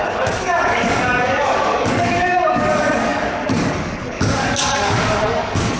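A basketball bouncing on an indoor court amid players' indistinct shouts, which are strongest in the first half. The sound echoes in a large gym hall.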